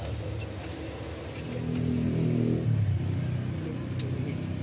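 Road traffic beside a street-food cart: a motorbike engine rises and passes close by, loudest about two and a half seconds in, over a steady traffic hum. A light metal clink comes about three and a half seconds in.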